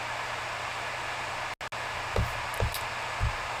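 Steady faint hiss of room tone through the narrator's microphone, with a brief dropout just before two seconds in and a few short, soft low thumps in the second half.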